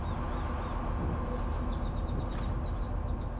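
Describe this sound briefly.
A vehicle engine running steadily.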